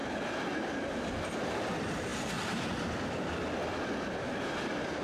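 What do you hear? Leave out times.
Container train's loaded flat wagons rolling past close by at speed: a steady rumble of steel wheels on rail with a clickety-clack of wheels over the rail joints.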